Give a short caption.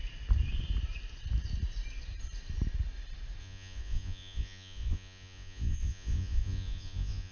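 Small garden birds chirping and trilling in short, scattered calls, played through a laptop's speakers from a bird-feeder video, over a steady low rumble.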